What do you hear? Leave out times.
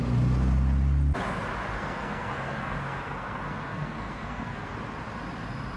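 Low-floor articulated trams running on street track, with steady rolling of wheels on rail.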